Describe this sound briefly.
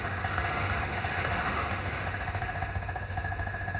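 Mechanical alarm clock bell ringing with a rapid, steady trill, over the hum of an old film soundtrack.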